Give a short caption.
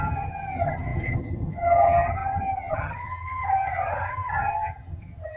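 Hare hounds giving tongue, long wavering howls that rise and fall in pitch, at times two voices overlapping, as they run the scent of a hare.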